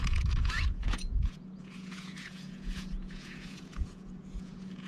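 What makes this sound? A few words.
bag rustling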